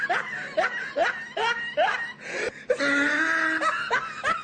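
A person laughing in a quick run of short rising 'ha' bursts, with a longer held laugh about three seconds in, then more bursts.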